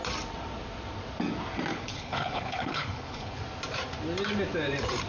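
Metal serving spoon scraping and clinking against an aluminium pan and a ceramic plate as pasta is dished up, with about half a dozen sharp clinks.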